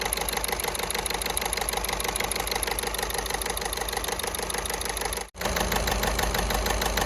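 Volkswagen Golf 6 1.6 TDI four-cylinder common-rail diesel idling with a steady, even clatter while one injector is unplugged. Cutting that injector calms the engine, the sign that this injector is not the one causing its knocking and shaking. The sound briefly cuts out about two-thirds of the way through.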